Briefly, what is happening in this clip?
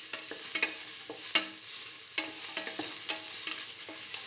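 Chopped bell peppers, shallots, garlic and green chili sizzling in oil in a steel pan, with a spatula scraping and clicking against the pan as they are stirred.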